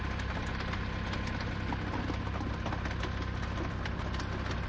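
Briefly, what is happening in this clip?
A small fishing boat's motor running steadily at idle with a rapid chugging, over water splashing at the hull.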